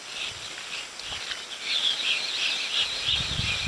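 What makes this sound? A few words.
bird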